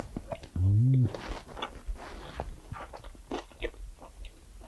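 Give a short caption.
A person chewing grilled meat (shashlik), with irregular wet mouth clicks and smacks.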